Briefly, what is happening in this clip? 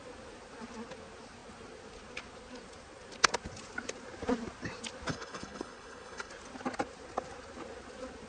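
Honey bees buzzing over an open hive as a steady, faint hum. Scattered sharp clicks and knocks from the wooden hive boxes and frames being handled.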